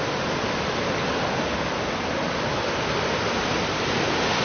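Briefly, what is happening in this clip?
Pacific surf washing and breaking among coastal rocks.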